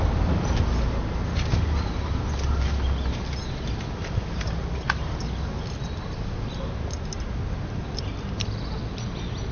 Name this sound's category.
Sound effects > Other mechanisms, engines, machines